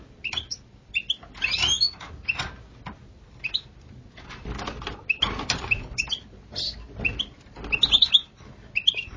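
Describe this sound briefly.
A bird chirping in short, scattered calls mixed with clicks and knocks.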